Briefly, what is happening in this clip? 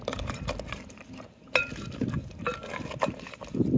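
Wooden spatula stirring whole crabs through a thick tomato stew in an aluminium pot, with irregular knocks and clicks of spatula and crab shells against the pot.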